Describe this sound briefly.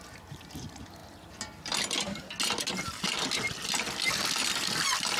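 Water from a hand pump splashing over a raw whole chicken as it is rinsed by hand.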